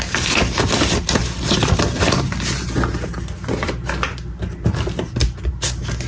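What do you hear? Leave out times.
US paper banknotes being handled and flipped through by hand, irregular papery rustling and crisp snaps with short pauses between handfuls.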